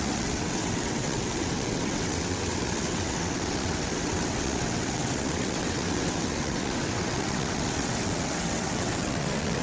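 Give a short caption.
Twister Falls on Eagle Creek: a large volume of white water pouring down a twisting rock chute, making a loud, steady rushing roar.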